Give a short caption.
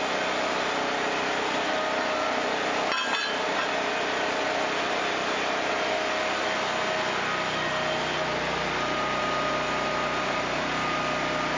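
Small gasoline engine driving the hydraulic pump of a homemade press brake, running steadily under load with a thin steady whine over it as the press bends half-inch steel plate. It runs without straining.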